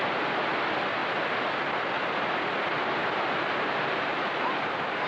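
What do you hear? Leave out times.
Niagara Falls pouring: a steady, even rush of falling water that never changes in level.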